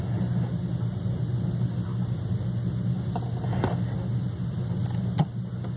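A steady low hum, with a few light taps and then one sharp knock about two thirds of the way through as a hand brushes and bumps the recording phone.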